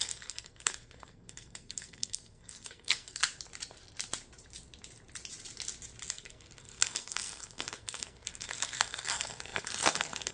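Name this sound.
foil wrapper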